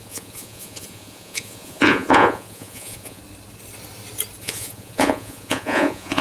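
Handling of a plastic carriage plate with a stepper motor screwed to it: a few faint screwdriver clicks at first, a louder clatter about two seconds in as the plate is turned over, then several knocks near the end as it is set down on the table.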